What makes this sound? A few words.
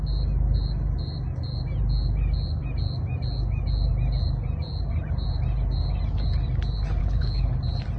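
cricket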